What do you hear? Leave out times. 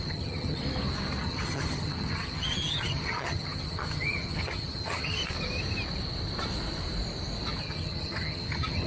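Piaggio Liberty 150 scooter's single-cylinder engine idling.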